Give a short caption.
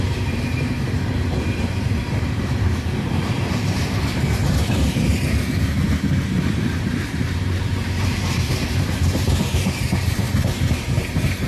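Loaded coal train's open-top coal cars rolling past, a steady low rumble and clatter of steel wheels on the rails.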